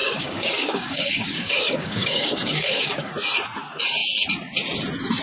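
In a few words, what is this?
nut on threaded bar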